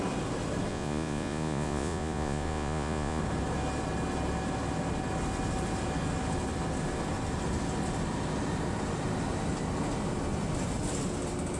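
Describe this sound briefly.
DAF DB250 double-decker bus under way, heard from the upper deck: steady engine and road noise with a sustained whine and a few light clicks.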